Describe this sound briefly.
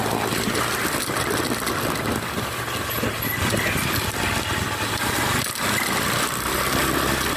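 Steady engine and road noise of a small vehicle riding along a narrow concrete road.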